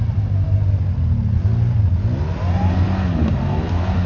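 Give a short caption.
Quad bike (ATV) engine revving again and again, pitch climbing and falling, as it is driven through deep mud ruts.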